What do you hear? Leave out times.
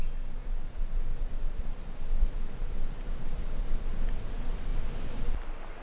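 Insects calling.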